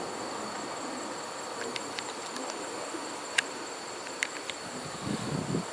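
A steady, high-pitched chorus of night insects. In the second half come a few faint sharp pops and soft low thuds from distant fireworks.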